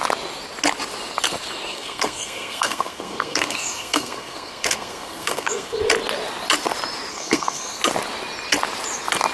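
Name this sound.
footsteps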